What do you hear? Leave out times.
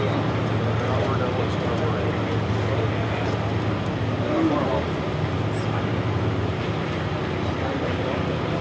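Indistinct chatter of a group of people standing outdoors over a steady low hum.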